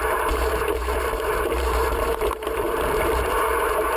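Mountain bike riding a rough dirt singletrack: steady tyre and trail noise with scattered knocks and rattles from the bike, under a constant low rumble of wind on the camera microphone.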